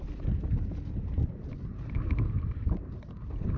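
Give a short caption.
Mountain bike riding a dirt trail: wind buffeting the microphone over the rumble of tyres on the ground, with scattered clicks and rattles from the bike, swelling and easing as the speed changes.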